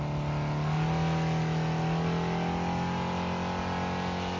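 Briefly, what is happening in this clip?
A 1978–79 Ford F-series 4x4 pickup's engine held wide open, pulling a weight-transfer sled down a dirt track.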